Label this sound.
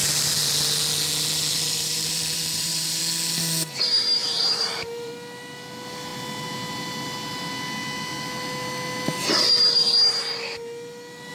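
vacuum cleaner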